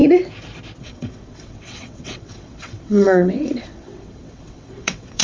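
A woman hums a long "mmm", the letter sound of M, held steady and then rising in pitch at its end. A shorter "mm" follows about three seconds in, with faint strokes of writing or drawing on paper between the two.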